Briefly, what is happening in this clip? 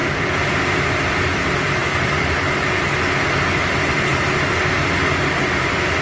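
Battered chilies deep-frying in hot oil in a pan: steady sizzling, with a faint steady hum underneath.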